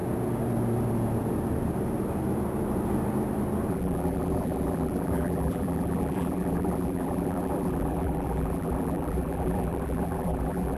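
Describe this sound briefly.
Interior of a 2009 New Flyer DE40LF diesel-electric hybrid bus under way.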